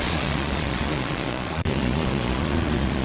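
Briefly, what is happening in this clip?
Road traffic on a busy multi-lane road: cars and vans passing.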